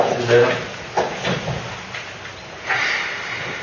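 Indistinct, quiet speech in a room, broken by a few brief knocks of handling.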